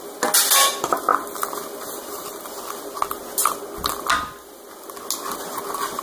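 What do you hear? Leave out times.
A craft stick knocking and scraping against the inside of a plastic cup while stirring slime.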